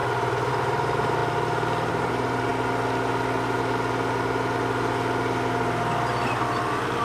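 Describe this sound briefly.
Heavy diesel earth-moving machinery, a tracked excavator and a bulldozer, running steadily, the engine note dropping and rising in steps as the machines take load.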